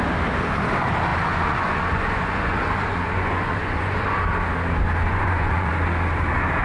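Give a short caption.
Highway traffic on the Hoover Dam bypass bridge passing behind the concrete barrier.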